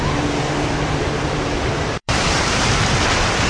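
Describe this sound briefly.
Twin outboard motors humming steadily as a center-console boat runs past at speed, with hissing spray from the hull. After a sudden cut, a steady wash of wind on the microphone, breaking surf and hull spray with a low rumble, as a sportfishing boat pushes through choppy inlet waves.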